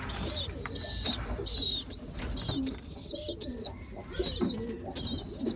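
Pigeons cooing in a loft, soft low calls coming now and then, with repeated high chirping calls from other birds throughout.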